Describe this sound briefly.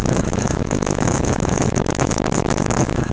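Motorcycle running at riding speed on a road, heard from a bike-mounted camera: a steady engine note under heavy wind and road noise, which drops out briefly a few times.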